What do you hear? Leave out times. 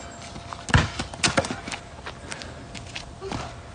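A rubber basketball bouncing on an asphalt driveway and thudding against a garage door.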